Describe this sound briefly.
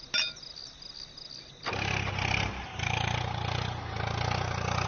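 Small engine running steadily with a regular putter, heard as the miniature tractor's engine sound.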